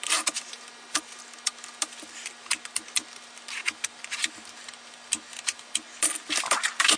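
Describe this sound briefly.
A metal scribe scratching along sheet metal as lines are traced around a sheet-metal pattern, with scattered clicks and taps of the metal being handled.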